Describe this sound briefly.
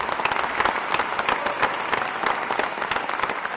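Audience applauding.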